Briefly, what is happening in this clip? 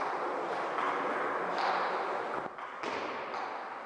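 Table tennis rally.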